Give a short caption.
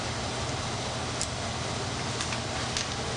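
Steady low rumble with hiss and no speech.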